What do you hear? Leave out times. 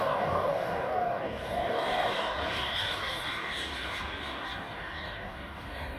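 Radio-controlled model jet's turbine engine whining steadily at idle.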